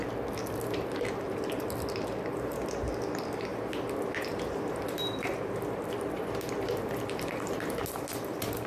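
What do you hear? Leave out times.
Rice-flour vadiyalu (papads) deep-frying in hot oil: a steady sizzle broken by many small pops and crackles, over a faint steady hum.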